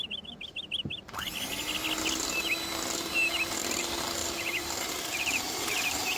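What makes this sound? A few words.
hand mixer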